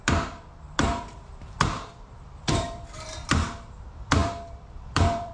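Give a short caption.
Handheld torch hissing in two long stretches as it heats the aluminum steering knuckle to expand the strut bore.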